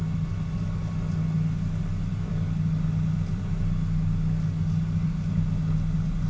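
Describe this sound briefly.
The twin piston engines of a 1976 Aero Commander 500S Shrike Commander, Lycoming IO-540 six-cylinders, running at low power as a steady low drone heard from inside the cockpit during the taxi.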